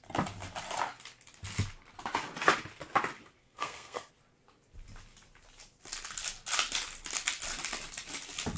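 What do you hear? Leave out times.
Scattered knocks and rustles as a cardboard trading-card box is handled.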